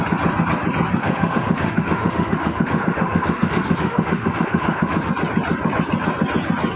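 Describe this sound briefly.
A boat's engine running steadily at cruising speed, with an even, fast chugging pulse throughout.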